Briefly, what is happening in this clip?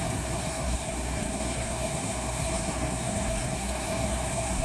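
Ceksan CityRay street sweeper truck running its suction system, with the hand-held leaf hose vacuuming fallen leaves from the curb.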